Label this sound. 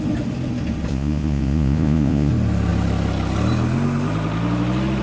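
car engine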